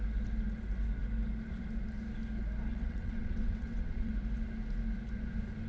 from/behind window, Mladinska, Maribor, Slovenia - trumpet, melting snow
trumpet, gas furnace, melting snow, cars
28 February